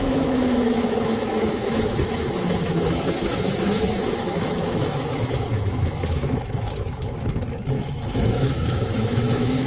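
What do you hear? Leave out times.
Whine of a converted mini scrambler's 1800 W, 52 V electric motor, its pitch gliding up and down several times as the bike speeds up and slows, over steady wind and road rush.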